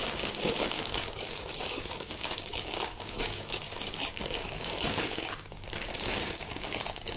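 Plastic courier mailer bag being torn open and worked by hand, crinkling and rustling continuously with irregular sharp crackles.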